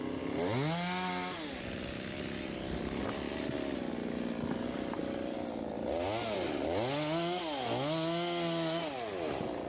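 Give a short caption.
Stihl chainsaw running and repeatedly revving up.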